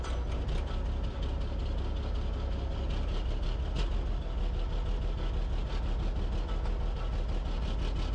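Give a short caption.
International tractor engine running steadily as the tractor is driven.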